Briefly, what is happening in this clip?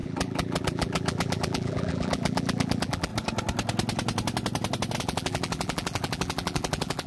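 Single-cylinder diesel engine of a belt-driven borewell water pump set starting up.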